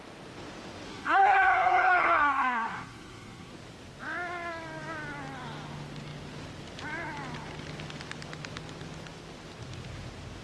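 A man's long, falling shout, given three times and fainter each time, as a bird-scaring cry across a field. A quick run of faint clicks follows near the end.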